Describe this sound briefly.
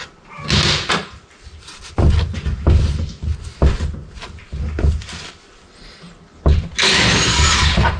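Hand work on a Tofaş four-speed gearbox on a steel bench. Metal parts click and knock.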